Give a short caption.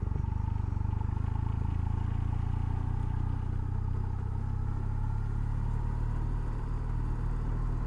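BMW R1200C motorcycle's boxer twin engine running steadily as the bike cruises along. The engine note shifts slightly a couple of times.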